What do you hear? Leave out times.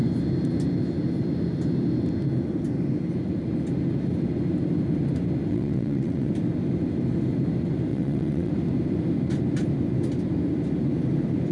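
Steady cabin noise of a jet airliner in cruise flight: the deep, even rush of engines and airflow.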